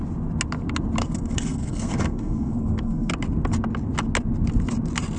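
Packaging and a small product handled up close: irregular crinkles and sharp clicks as it is unwrapped and turned in the hands, over a steady low hum.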